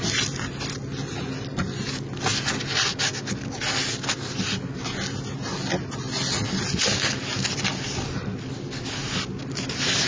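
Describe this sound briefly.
Hands kneading and squishing homemade kinetic sand (sand, cornstarch and oil) in a plastic tray: an irregular run of rubbing and scraping noises as the damp mixture is worked through.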